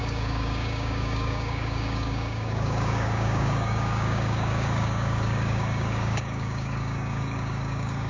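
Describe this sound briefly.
Miller Dialarc transformer TIG welding power source running, a loud steady electrical hum with its cooling fan.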